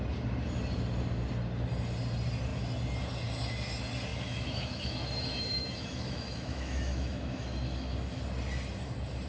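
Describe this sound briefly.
Norfolk Southern intermodal freight train rolling past, its trailer and container cars making a steady rumble of wheels on rail.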